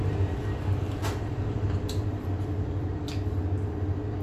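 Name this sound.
engine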